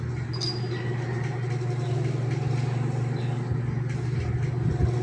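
A steady low mechanical hum, like a motor running, with a faint tick or two near the start.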